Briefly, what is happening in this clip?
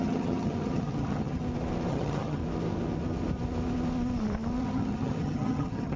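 Blade 350 QX quadcopter's four brushless motors and propellers humming close to the microphone, heard from the aircraft itself.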